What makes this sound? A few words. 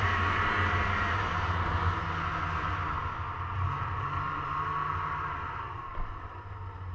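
snowmobile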